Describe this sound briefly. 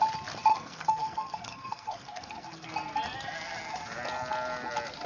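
A flock of sheep milling in a pen: scattered hoof knocks and shuffling, with a few bleats.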